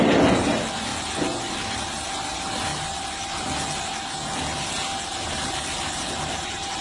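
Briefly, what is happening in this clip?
Automatic rotating cow brush running with a steady motor hum.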